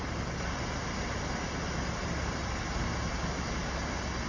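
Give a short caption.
Diesel coach engines idling with a steady low rumble.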